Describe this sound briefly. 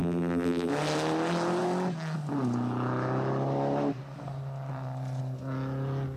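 Rally car engine driven hard on a dirt stage, its revs climbing and dropping over and over through gear changes, with brief lifts off the throttle.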